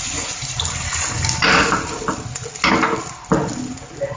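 Egg-and-sausage martabak batter sizzling in a small nonstick frying pan over a gas burner, fried without added oil, the hiss fading. A few sharp knocks come through it, the loudest about one and a half seconds in.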